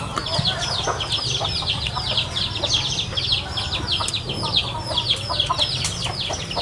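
A flock of chicks peeping without a break, many short high falling peeps several times a second, over a low steady hum. Small ticks and drips come from lime being squeezed by hand into a steel bowl.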